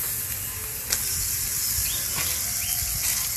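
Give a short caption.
Pork ribs sizzling on a wire grill rack over charcoal embers.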